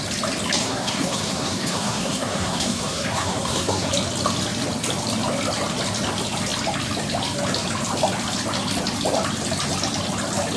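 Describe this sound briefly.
Steady splashing of water falling from a small wall waterfall into a koi pond, with small splashes from koi crowding at the surface.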